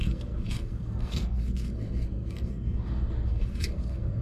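Fillet knife cutting along the backbone of a speckled trout, a run of short, irregular scraping strokes as the blade works the fillet off, over a low steady hum.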